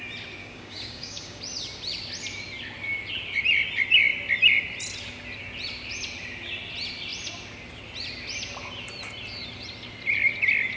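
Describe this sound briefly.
Duckling peeping.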